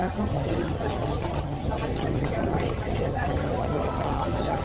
carmel-market, tel-aviv/yafo - carmel-market
a walk starting at Shafar 10, where a Cafè named שפר is, heading to the market, going right hand till the end at Magen David Square. Takes about 9 minutes.